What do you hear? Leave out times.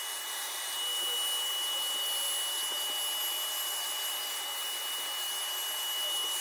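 Bissell wet upholstery cleaner running with its turbo brush on a fabric sofa: a steady motor whine over a rushing suction noise.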